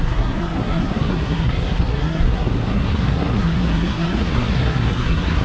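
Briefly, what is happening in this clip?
City street traffic: cars running and passing along the road, a steady mix of engine hum and tyre noise.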